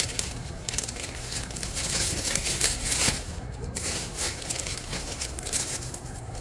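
Thin plastic bags crinkling as model-kit parts in their bags are handled, in bursts with short pauses, loudest a little over two and a half seconds in.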